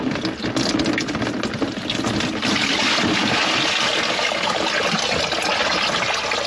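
Water running at a kitchen sink, starting with a rush about three seconds in and then running steadily, after a few light knocks and clatter.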